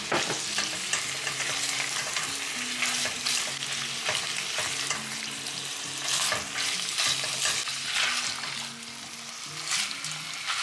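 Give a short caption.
Cubed beef sizzling in hot oil with rawon spice paste, lemongrass and lime leaves, as a silicone spatula stirs and scrapes it around an enamelled pot.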